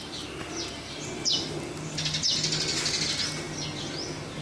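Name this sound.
bird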